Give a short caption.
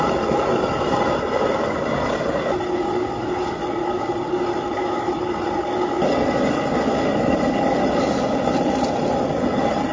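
Hand-turned stone quern (chakki) grinding roasted wheat grains coarsely. The upper millstone is rotated on the lower one and makes a continuous rumbling, scraping grind with a faint squeal.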